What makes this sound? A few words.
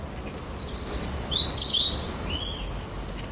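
blue tit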